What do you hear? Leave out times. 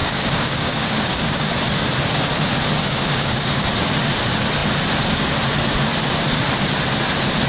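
Small forest waterfall cascading over rocks into a shallow pool: a steady rush of falling water, even throughout.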